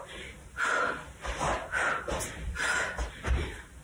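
A woman panting hard, with quick gasping breaths, while exerting herself through bodyweight kick-throughs and squat jumps. A few dull thuds of bare feet landing come in the second half.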